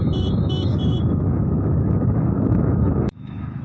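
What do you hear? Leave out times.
Motorcycle riding along a road: engine and heavy wind rush on the microphone.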